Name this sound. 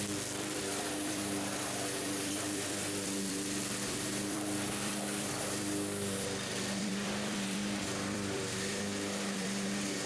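lawn mower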